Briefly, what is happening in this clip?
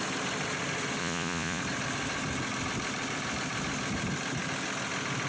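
2015 John Deere 6155R's turbocharged diesel engine idling steadily.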